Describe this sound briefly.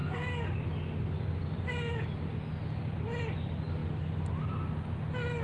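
A cat meowing.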